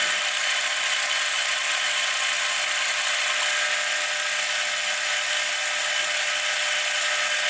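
Metal lathe running while a boring bar cuts the inside of an annealed steel ball-bearing inner race, opening it to ring size. A steady, high-pitched whir with a hiss.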